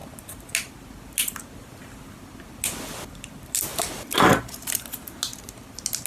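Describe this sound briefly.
Scattered small clicks, crinkles and rustles of fingers working the stripped end of a shielded CAT5e cable, tearing away its cellophane wrap and handling the wires.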